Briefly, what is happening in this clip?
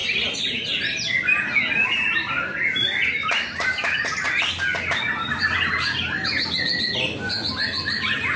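Many caged songbirds singing at once, their chirps and calls overlapping in a dense, unbroken chorus.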